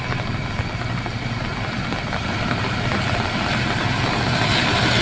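Heavy rain falling, a steady even hiss with a low hum and a thin high whine beneath it, swelling a little near the end.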